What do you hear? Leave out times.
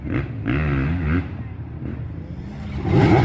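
Several dirt bike engines idling and revving together, their pitches rising and falling.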